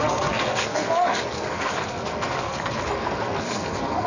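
A Lusitano mare's hooves stepping on gravel as she walks and turns, with several footfalls in the first couple of seconds.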